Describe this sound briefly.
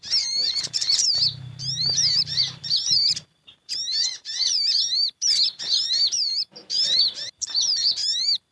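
Bird-lure recording of agitated sunbird calling, from brown-throated and olive-backed sunbirds: quick runs of high, thin, arching chirps repeated many times over, broken by short pauses.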